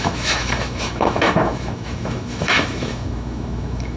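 A picture book's paper pages being handled and turned: a few soft rustles and one sharper, brief paper flick near the middle.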